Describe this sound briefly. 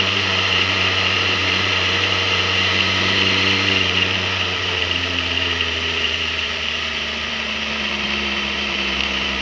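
Motorcycle engine under way.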